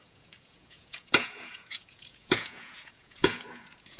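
A series of sharp knocks, about one a second and evenly spaced, each with a short ringing tail.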